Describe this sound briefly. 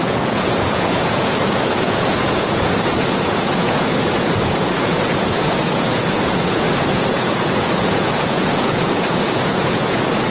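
Shallow rocky river rushing over boulders in small rapids: a steady, even rush of water.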